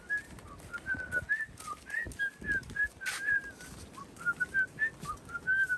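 A man whistling a quick tune through pursed lips, many short notes hopping up and down in pitch.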